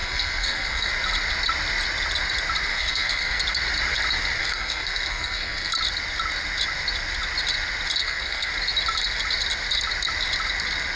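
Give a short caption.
Underwater sound picked up by a camera on a bottom-trawl net's footrope as the net is towed along the seabed: a steady hiss and low rumble with a constant high hum and scattered faint clicks.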